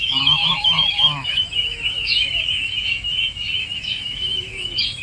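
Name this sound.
bird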